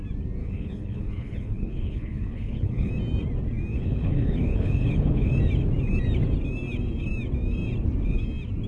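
Bald eagles calling: a rapid run of short, high chirping notes, several a second, starting about two and a half seconds in over a steady low rumble.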